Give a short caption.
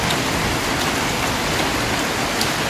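Steady rain falling on dense tree foliage and a wet concrete ledge: an even hiss with a few faint sharper drop ticks.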